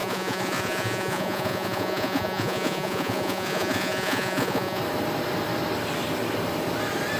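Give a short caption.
SPS Technoscreen sheet-fed screen printing press running with a steady mechanical drone.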